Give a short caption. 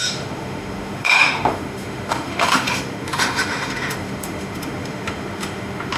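A plate and spoons clinking against a mixing bowl as ground spices are tipped in. There are scattered sharp clinks, some in quick clusters of two or three, each ringing briefly.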